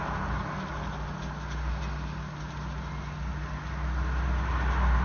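A low, steady hum in a quiet room, with nothing louder over it.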